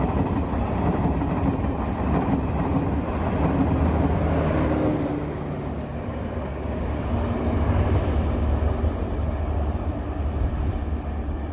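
Passenger coaches of an express train running past at speed, their wheels rumbling and clattering on the track. The sound eases as the last coach goes by about halfway through, then carries on as a fading rumble while the train draws away.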